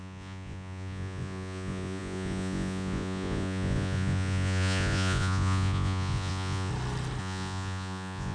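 A motor vehicle drives past on a wet road. Engine hum and tyre hiss build to their loudest a little over halfway through, drop in pitch as it goes by, then fade.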